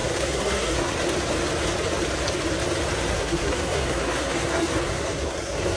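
Tubewell water gushing steadily from a large outlet pipe into a concrete tank, an even rushing noise with no breaks.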